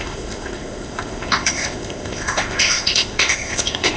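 Metal forks clinking and scraping against dinner plates as food is picked up, a scatter of short sharp clicks that gets busier in the second half.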